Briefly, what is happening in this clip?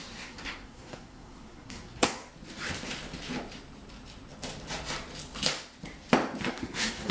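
Hands working a self-adhesive foam edge strip onto a plywood subfloor.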